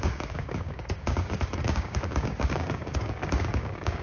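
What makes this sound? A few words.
fireworks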